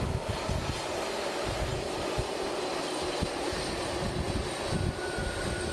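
A McDonnell Douglas MD-11's three General Electric CF6 turbofan engines running at taxi thrust as the jet turns onto the runway: a steady jet roar with a thin high whine, and a second steady tone joining about four and a half seconds in. Wind gusts buffet the microphone underneath.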